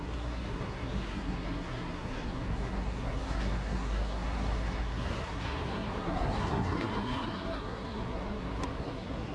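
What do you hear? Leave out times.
Rainy city street ambience: a steady hiss of rain and tyres on wet roads, with traffic and wind on the microphone.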